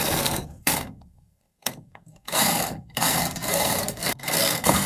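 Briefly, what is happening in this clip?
Cordless one-handed reciprocating saw cutting through PVC pipe.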